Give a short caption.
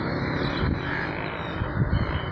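Crows cawing now and then over a steady rushing background noise.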